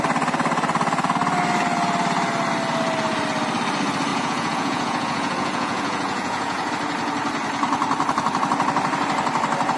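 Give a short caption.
Single-cylinder diesel engine of a walk-behind power tiller running steadily under load as its rotary blades till soil.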